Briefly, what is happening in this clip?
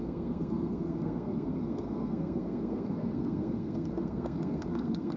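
Inside the cabin of a Boeing 737-800 taxiing: a steady low rumble from the jet engines running at taxi power and the air-conditioning.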